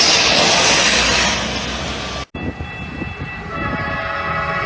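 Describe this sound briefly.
Loud road and wind noise as a semi-truck tractor passes close by, rising briefly in a hiss. After a cut, a train's multi-note air horn sounds at a grade crossing.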